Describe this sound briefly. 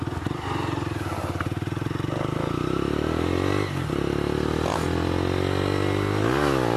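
Motorcycle engine running under way, heard close up from the fuel tank.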